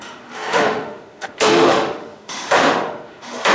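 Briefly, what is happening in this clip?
Hand-held sheet-metal hole punch punching holes through the aluminium bow panel of a welded kayak hull.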